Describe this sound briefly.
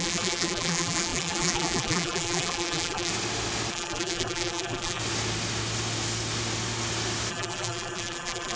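Claas Mega 360 combine harvester running under load while it cuts and threshes wheat: a steady, loud engine hum mixed with the even clatter and rush of the header and threshing machinery.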